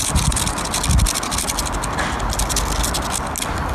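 Conifer sprigs rustling and scratching close to the microphone as the foliage is handled, heard as a run of dry crackles, with a few low handling thumps in the first second or so.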